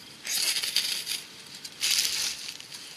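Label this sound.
blowing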